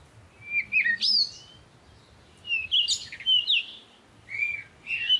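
Birdsong: three short phrases of quick chirping notes that slide up and down in pitch, with brief silences between them.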